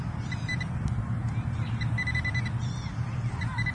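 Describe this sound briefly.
Handheld metal-detecting pinpointer beeping in short, high-pitched pulses as it is probed through a dug plug of soil, the beeps coming in quicker runs at times: the sign of metal close to its tip. A low steady hum runs underneath.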